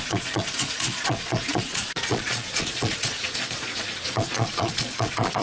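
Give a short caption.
Heavy cleaver chopping a green herb on a thick wooden chopping block, a series of sharp knocks.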